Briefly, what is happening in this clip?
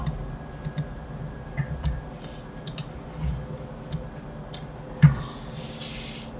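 Computer mouse and keyboard clicks.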